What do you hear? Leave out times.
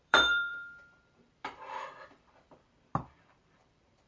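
Metal ladle clinking and knocking against a pot and glass canning jars as hot brine is ladled into the jars.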